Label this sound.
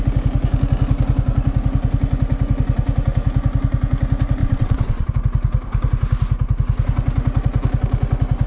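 motorcycle engine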